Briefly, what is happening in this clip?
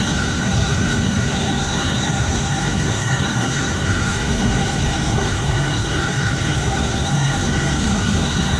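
CH-47 Chinook's twin turbine engines running on the ground, a loud steady high-pitched whine heard from inside the open cabin.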